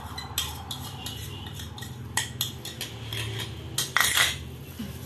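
Metal spoon and small plastic bowl clinking and knocking against a plastic mixing bowl as salt and vanilla powder are tipped into dry flour and stirred. There are scattered light taps, and a louder clatter about four seconds in.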